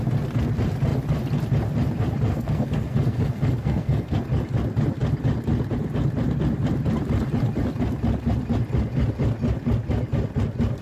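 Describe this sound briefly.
Jaw crusher running under load, breaking stone between its corrugated jaw plates: a steady heavy machine rumble with a fast, continuous clatter.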